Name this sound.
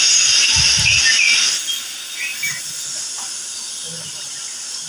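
insects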